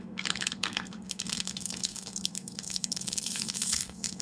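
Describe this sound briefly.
Clear protective plastic film being peeled off a mirror-finish keyboard case panel, crackling and crinkling.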